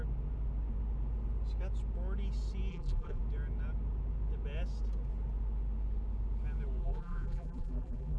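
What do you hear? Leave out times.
Seat Ibiza 1.8 20V turbo four-cylinder heard from inside the cabin while driving: a steady low engine and road rumble, shifting a few times as the car changes speed.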